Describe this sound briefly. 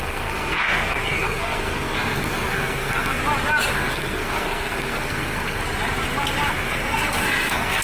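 Background voices of people, with scattered knocks and clatters of broken metal and timber debris.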